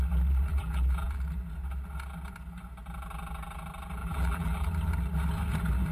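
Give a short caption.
Side-by-side UTV engine running as the machine drives a dirt trail, heard close from on board as a steady low drone.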